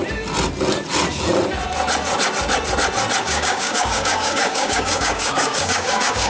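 Handsaw crosscutting a hardwood block held in a vise, in quick, even back-and-forth strokes that stop near the end.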